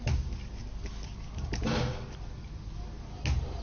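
A few keystrokes on a computer keyboard: two sharp clicks about three seconds apart, with a softer sound between them.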